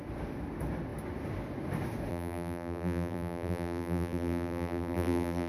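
Steady running noise inside a Meitetsu 2200 series electric train car as it travels toward the next station, a dense low rumble growing slightly louder toward the end.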